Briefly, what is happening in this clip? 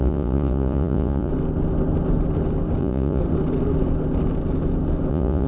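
Weight-shift microlight trike's engine and propeller running steadily at cruise power in flight, with wind rushing over the microphone.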